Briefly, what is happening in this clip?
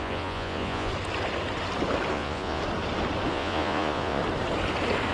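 Small waves washing and lapping over rocky shore flats, with some wind on the microphone.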